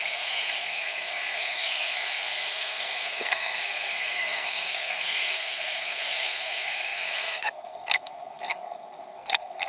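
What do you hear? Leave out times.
Handheld hair dryer blowing hot air to set super glue on wooden parts.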